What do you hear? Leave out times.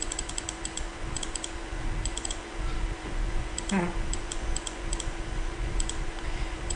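Rapid clicking at a computer.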